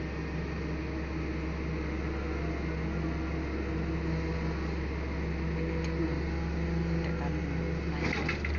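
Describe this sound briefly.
Hydraulic static pile driver's power unit running with a steady hum at a constant pitch.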